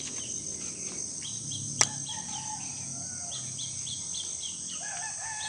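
Outdoor ambience: a steady high chirring of insects, with distant bird calls repeating in short pitched phrases about two seconds in and again over the last second and a half. One sharp click stands out about one and a half seconds in.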